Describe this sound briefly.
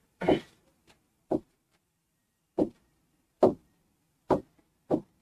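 Fingers tapping on an interactive touch-screen display.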